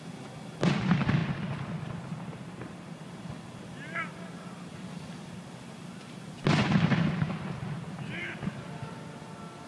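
Aerial firework shells bursting: two sharp bangs about six seconds apart, the first just over half a second in, each followed by a rolling echo that dies away over a second or so.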